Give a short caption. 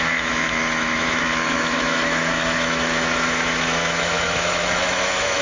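Quad bike engine running close by, its note rising and falling several times as the bike speeds up and slows.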